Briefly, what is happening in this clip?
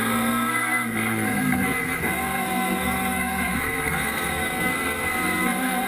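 Race car engine heard from inside the cabin, run hard at full throttle.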